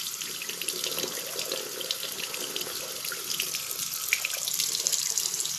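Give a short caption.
Water running from a bathroom tap and splashing into a sink basin as the stream falls over a 3D-printed plastic Coanda screen filter held under it: a steady splashing hiss.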